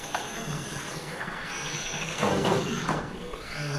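Electric 1/12-scale RC pan cars racing, their motors whining high and the pitch falling and rising again several times as the cars brake and accelerate.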